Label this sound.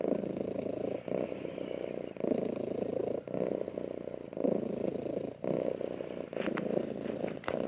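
cat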